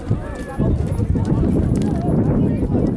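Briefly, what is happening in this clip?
Hoofbeats of animals galloping over dry ground.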